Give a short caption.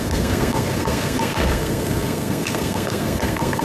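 Eurasian three-toed woodpecker pecking at a tree trunk.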